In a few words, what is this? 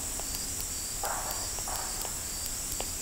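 background noise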